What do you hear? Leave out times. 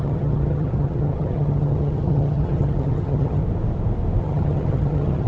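Steady road noise inside a car cruising at highway speed: an even low rumble of tyres and engine that holds level throughout.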